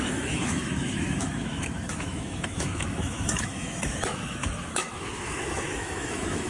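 Scattered sharp taps and cracks of a stick knocking the ice glaze off a frozen car, over a steady low rumble.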